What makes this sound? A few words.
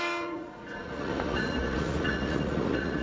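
train horn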